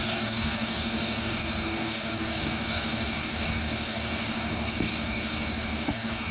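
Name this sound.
truck engine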